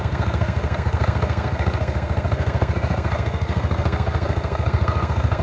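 Yamaha Mio scooter's single-cylinder four-stroke engine idling steadily with an even pulse. Its vacuum carburettor has been cleaned and the idle set with the screw three turns out, and it is running normally again, the bogging cured.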